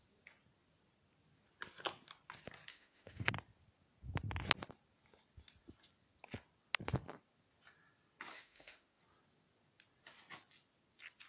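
Irregular knocks, clicks and scrapes of a cat's clear plastic cone collar bumping and rubbing against a tiled floor and wall, with a few dull thumps, the loudest about four seconds in.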